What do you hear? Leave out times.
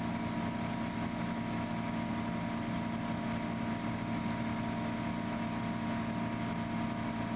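Europa light aircraft's piston engine and propeller droning steadily in flight, heard inside the cockpit, holding one constant pitch throughout.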